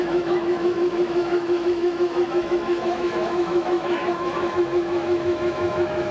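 Electric guitar holding one long, sustained, wavering note over the band, at live-concert volume. A second, higher note comes in near the end.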